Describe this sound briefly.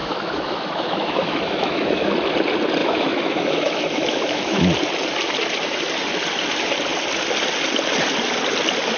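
Muddy water gushing steadily down a small earthen channel and over a mesh fishing net.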